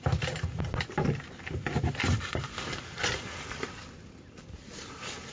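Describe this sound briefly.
Irregular metal clicks and clinks as an angle grinder's disc is changed by hand: an abrasive disc and its flange nut are taken off and a thin cut-off wheel is fitted to the spindle. The grinder is not running.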